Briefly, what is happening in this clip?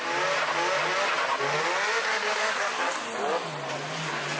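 Drift cars' engines revving high and dropping again and again as the cars slide, with tyres squealing and skidding on the asphalt.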